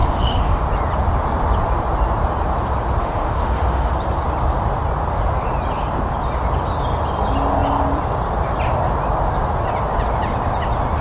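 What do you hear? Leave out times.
Birds chirping and trilling, over a faint, steady low drone from a distant GM 071 class diesel locomotive.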